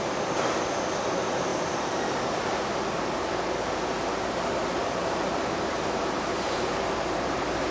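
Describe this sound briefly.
Automatic packaging machine for aerosol cans running: a steady rushing hiss of factory machinery with a faint even hum underneath, no distinct strokes standing out.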